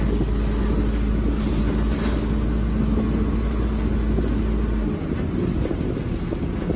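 Dennis Dart SLF bus's diesel engine and drivetrain heard from inside the saloon while under way: a steady low drone with a held tone above it, both dropping away about five seconds in as the engine note falls.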